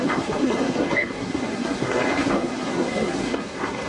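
Railway brake van riding slowly along the track: wheels rumbling on the rails, with irregular clicks and knocks from the rail joints.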